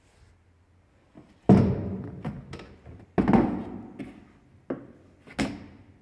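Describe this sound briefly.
Large polypropylene storage box with a flap lid being moved and handled.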